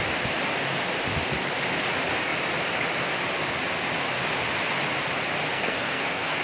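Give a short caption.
Heavy rain falling steadily: an even hiss of drops on roofs, pooled water and wet paving.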